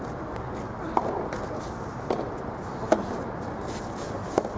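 Soft tennis rubber ball being hit back and forth in a rally: a series of sharp pops from racket strikes and bounces, roughly a second apart, with two close together near the end, over a steady outdoor background hiss.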